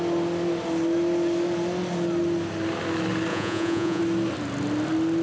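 Mud truck engine held wide open at high revs, a steady high drone that sags briefly about four and a half seconds in before climbing back.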